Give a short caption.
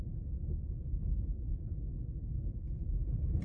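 Car driving slowly, a steady low rumble of engine and tyres heard from inside the cabin.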